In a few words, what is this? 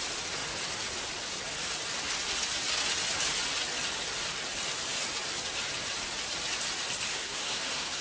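rain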